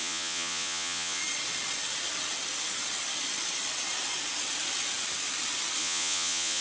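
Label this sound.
band saw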